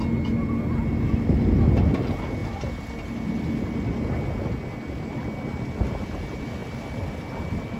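JCB backhoe loader running while it tips a bucket of coal into a steam locomotive's bunker, the coal pouring and rattling down, loudest about one to two seconds in.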